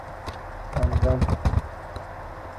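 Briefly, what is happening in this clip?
Computer keyboard typing.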